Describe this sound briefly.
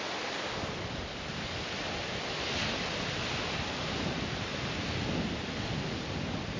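Wind buffeting the microphone over surf breaking on a sandy beach, the rumble swelling and easing in gusts.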